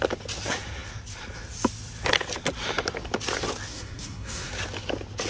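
Footsteps through grass: an irregular series of short soft crunches and rustles over a steady low rumble.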